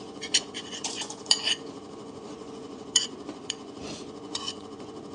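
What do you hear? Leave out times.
A metal spoon clinking and scraping on a plate in short irregular taps while eating, over a steady low hum.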